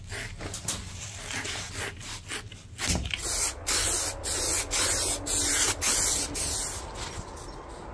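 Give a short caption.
Two bursts of sharp, rapid clicks, typical of a staple gun fixing upholstery fabric to the pram's wooden base. Later, a rustling hiss of scissors cutting through thick upholstery foam.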